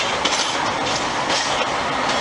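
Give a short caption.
Metra commuter train of bilevel gallery cars rolling slowly past, wheels clicking irregularly over rail joints and switches. A faint thin wheel squeal rises and falls over the steady rumble of the cars.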